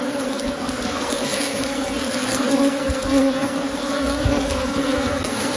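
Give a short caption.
Honeybees buzzing steadily around a slab of old honeycomb taken from their hive during the honey harvest: a low, even hum with no break.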